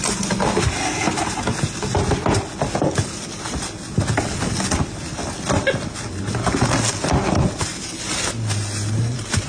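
Plastic cling wrap being pulled from its box and handled, crinkling, with irregular sharp clicks and taps on the countertop.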